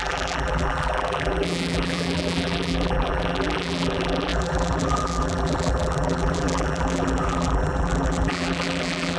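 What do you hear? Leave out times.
Waterfall on a rainforest creek: a loud, steady rush of falling and splashing water, whose tone changes abruptly several times.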